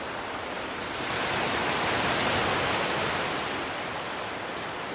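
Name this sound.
ocean waves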